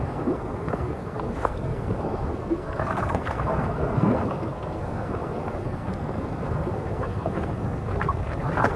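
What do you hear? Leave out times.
Steady low rumbling, water-like noise, as in a documentary's underwater ambience, with a few brief swishes.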